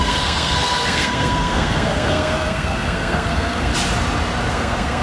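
Kawasaki R188 subway train pulling away from the station, a steady rumble on the rails with a thin motor whine that rises slowly as it speeds up. A sharp click comes about four seconds in.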